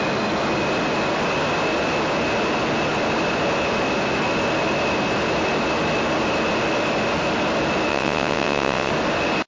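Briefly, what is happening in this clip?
Full-scale automotive wind tunnel running up to test speed.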